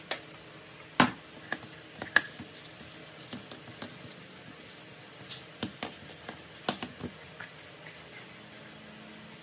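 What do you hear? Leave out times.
A wooden scoop handled and wiped with a paper towel: scattered sharp taps and knocks of the wood against the cardboard-covered bench, with faint rubbing between them.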